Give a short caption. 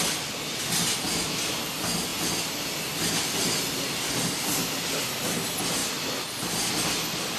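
EF210 electric locomotive hauling a long container freight train past at speed.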